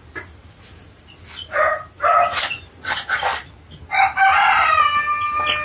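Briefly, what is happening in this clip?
A few short clucks and calls from poultry.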